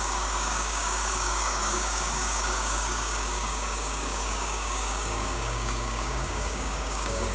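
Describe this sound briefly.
Handheld hair dryer running steadily: a loud, continuous rush of air as thick natural afro hair is blow-dried.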